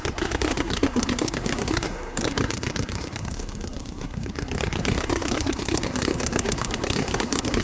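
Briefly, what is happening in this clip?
A small engine-like chugging from a DIY toy diesel locomotive, a fast run of pulses that speeds up and slows down several times.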